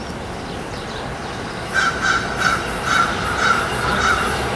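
A bird calling outdoors: a run of about six harsh calls, roughly half a second apart, starting about one and a half seconds in over faint background.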